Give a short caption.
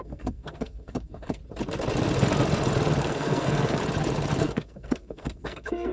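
Embroidery machine stitching out a design.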